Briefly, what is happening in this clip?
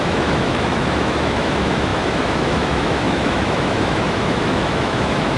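River rapids: fast, churning whitewater making a steady, even rush.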